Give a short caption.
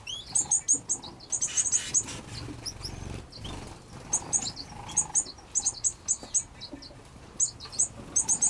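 Small aviary finches chirping: short, very high-pitched chirps in quick clusters, coming on and off throughout, over a faint low rumble.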